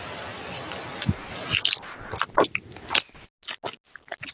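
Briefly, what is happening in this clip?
Papers being handled on a table.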